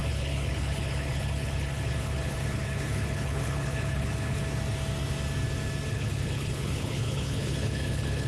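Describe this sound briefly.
Helicopter turbine and main rotor heard from inside the cabin: a steady, loud low drone with a faint steady whine above it.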